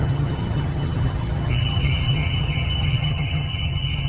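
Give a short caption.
Steady low rumble of the ferry underway.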